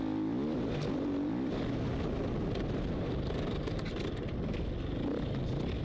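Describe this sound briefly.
2012 KTM 450 XC-W's single-cylinder four-stroke engine, loud and close, revving up and down repeatedly as the throttle is opened and closed riding a dirt trail.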